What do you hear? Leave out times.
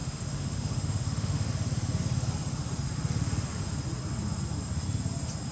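A steady, high-pitched drone of insects, over a low rumble.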